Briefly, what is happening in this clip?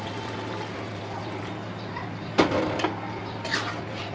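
Khichuri simmering in a metal kadai on a gas burner, a steady hiss.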